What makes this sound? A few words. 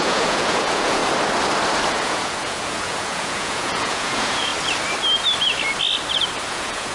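ocean waves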